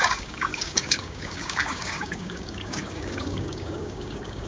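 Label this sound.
water splashing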